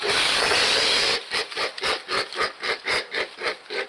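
Black vultures hissing as the chick feeds from the adult. There is one long, loud hiss, then a run of about ten short, rhythmic hisses at roughly four a second.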